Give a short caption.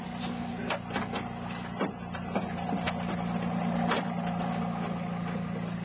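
Steady machine hum like an idling engine, with a handful of sharp clicks and taps as small tools and a wire terminal are handled at a terminal strip.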